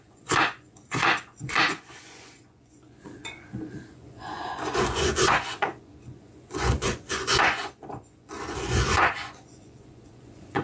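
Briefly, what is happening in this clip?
Kitchen knife cutting and dicing carrot on a wooden cutting board: sharp knocks of the blade on the board in runs of quick strokes. There are three runs.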